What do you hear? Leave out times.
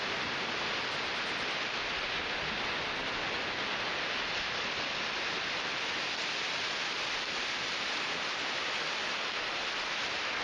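Ocean surf breaking and washing up a sandy beach, a steady, unbroken noise of waves.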